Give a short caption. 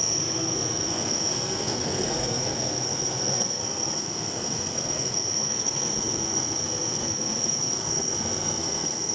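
Aircraft engine running steadily in flight, a high-pitched whine over a rush of engine and air noise, as heard aboard an aircraft.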